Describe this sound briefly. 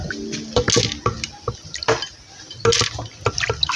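Water with a few groundnuts poured from a small glass bowl into a blender jar of groundnuts, dripping and splashing, with several sharp clicks and taps between the pours.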